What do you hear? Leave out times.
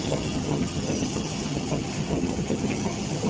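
Yellow Berlin U-Bahn small-profile train running on the tracks just below: a steady rumble of wheels on rail with irregular clicks and knocks.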